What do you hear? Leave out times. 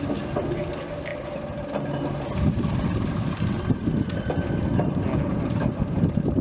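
Stainless-steel centrifugal potato cutting machine running, with a steady, loud, rough clatter as potatoes dropped into its top opening are spun against the blades and cut.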